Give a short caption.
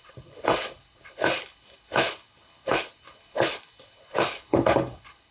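Kitchen knife cutting tomatoes on a wooden cutting board.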